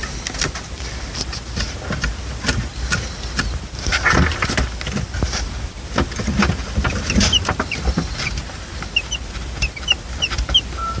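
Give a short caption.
Newly hatched chicks peeping with short, high cheeps now and then.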